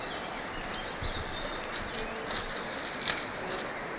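Steady rushing of flowing river water, with scattered light clicks of steps on loose river pebbles.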